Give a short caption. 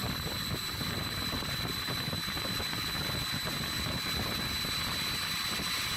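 Baldor 5 hp electric motor and its direct-drive blower wheel spinning up on a VFD, the air rush growing steadily louder as it ramps up, with a steady high-pitched whine over it. It runs smoothly with freshly replaced bearings and sounds perfectly normal, with no bearing noise.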